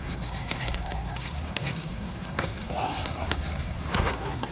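Nitrile-gloved hands handling and tying butcher's twine around a raw leg of lamb: scattered small clicks and rustles over a steady low background hum.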